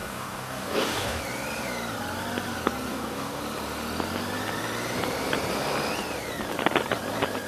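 Triumph Tiger 800's three-cylinder engine pulling away from a stop and accelerating, its revs rising and then dropping at an upshift about five and a half seconds in. A few sharp clicks come near the end.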